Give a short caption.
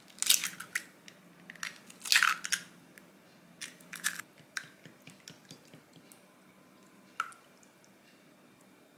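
A few sharp clicks and taps.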